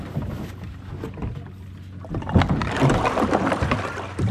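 A canoe being paddled: water sloshing and splashing at the hull. It grows louder about two and a half seconds in, with a few sharp knocks.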